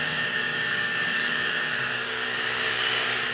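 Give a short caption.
Paramotor's two-stroke engine running in flight.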